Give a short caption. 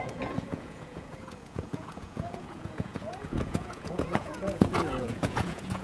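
Indistinct voices talking, with a horse's hoofbeats as it trots on the sand arena.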